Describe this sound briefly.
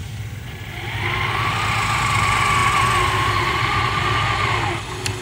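Traxxas TRX4 Sport RC crawler's electric motor and drivetrain whining as it drives through shallow creek water.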